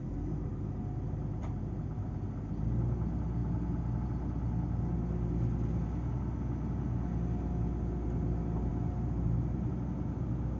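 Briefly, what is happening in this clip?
Komatsu PC228 excavator's diesel engine running.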